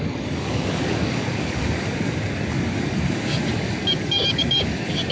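Steady surf and wind noise, and in the last couple of seconds a run of short, high beeps from a TX-850 metal detector as its coil passes over the dug spot, signalling a target that turns out to be aluminium foil.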